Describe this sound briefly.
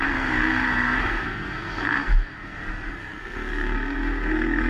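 Motocross bike engine heard from a camera mounted on the bike, revving up and falling off again and again as the rider accelerates and rolls off through the corners. A few sharp knocks come through from landings and bumps.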